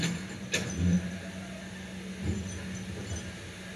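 Kobelco hydraulic excavator's diesel engine running with a steady low hum as its bucket digs in the riverbed. Two sharp knocks come within the first second, then low thumps about a second in and again midway.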